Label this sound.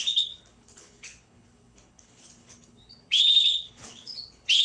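canary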